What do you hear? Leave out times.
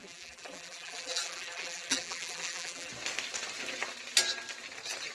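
Sliced onions with ginger and garlic paste frying in oil in an iron karahi, sizzling steadily.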